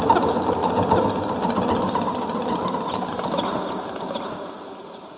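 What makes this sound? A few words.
engine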